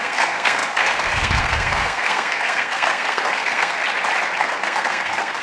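Audience applauding, dense steady clapping that carries on for several seconds and dies away near the end as the speech resumes.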